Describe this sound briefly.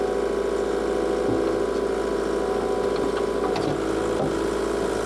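Takeuchi tracked skid steer's diesel engine running close by.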